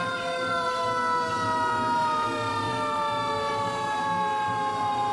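Fire engine siren in one long wail, its pitch falling slowly and evenly. Two brief sharp blasts sound right at the start.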